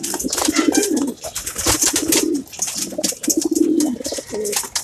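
Racing pigeons cooing, several low cooing phrases one after another, with scattered sharp clicks and rustles among them.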